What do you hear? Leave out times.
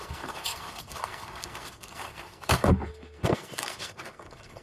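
Hand riveter being squeezed over and over.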